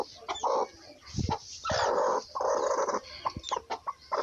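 Broody hen sitting on her eggs, giving about five short, raspy protest calls as a hand is pushed under her: the defensive call of a hen guarding her clutch.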